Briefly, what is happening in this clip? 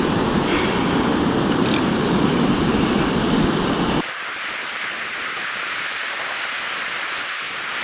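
Strong wind buffeting the microphone over the wash of breaking surf.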